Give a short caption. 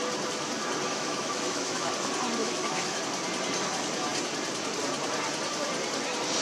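Steady outdoor theme-park background din with indistinct distant voices.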